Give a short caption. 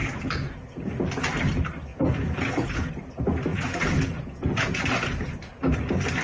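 Panasonic top-loading washing machine agitating a wet load.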